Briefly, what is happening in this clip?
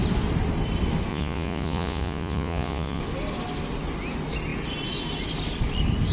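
Outdoor background noise, a low steady rumble.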